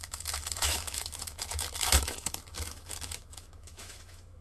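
A hockey card pack's foil wrapper crinkling and tearing as it is opened by hand, with the sharpest crackle about two seconds in. The rustling fades to light handling in the last second or so.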